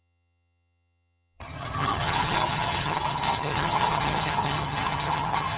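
Dead silence for about two seconds, then a steady, loud low rumble with hiss cuts in abruptly, like road or wind noise.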